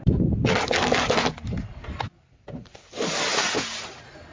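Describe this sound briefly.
Car tyre rolling slowly over objects on asphalt in several short cuts, making crunching and crackling noises that start and stop abruptly.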